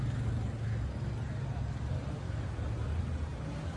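Steady low engine rumble of a motor vehicle running, with faint voices in the background.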